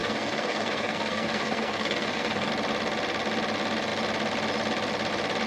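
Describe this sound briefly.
Steady mechanical whirr of a Standard 8 cine projector running, picked up while the silent film was transferred to video.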